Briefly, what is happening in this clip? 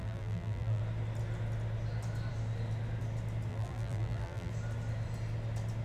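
Steady low hum over even room noise, with a few faint light clicks.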